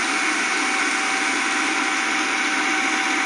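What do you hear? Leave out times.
Electric food processor motor running steadily with an even whine, chopping and mixing a kibe mixture of bulgur wheat and ground beef.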